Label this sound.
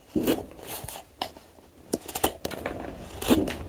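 carving knife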